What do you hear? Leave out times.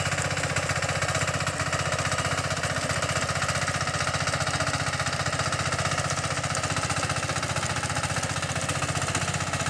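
VST Shakti Josh RT70 power weeder's single-cylinder diesel engine running steadily under load while its rotary tines churn the soil, with a rapid, even firing beat.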